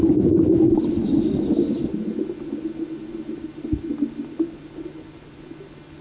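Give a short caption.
Heard underwater.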